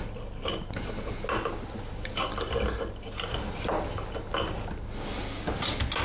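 Small steel-cased AAAA battery cells, still joined in series by their tabs, clicking and clinking against each other and a wooden board as they are handled and laid out: scattered separate taps, with a quick cluster of clicks near the end.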